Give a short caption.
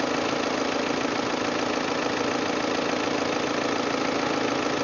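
The Passat's 2.0 TDI four-cylinder turbo diesel idling with a steady, even hum.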